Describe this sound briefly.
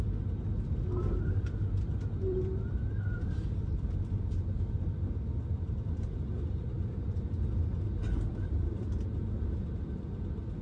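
Cabin noise of an Airbus A320-family jet rolling down the runway after landing, spoilers up.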